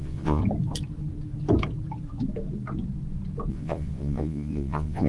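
Steady low hum aboard a small fishing boat on the water, with scattered light ticks and knocks over it.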